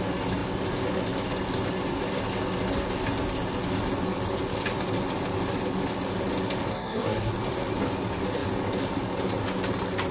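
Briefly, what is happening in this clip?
Lesu PC360 RC hydraulic excavator working, its hydraulic pump running with a steady hum. A thin high whine comes and goes as the machine moves.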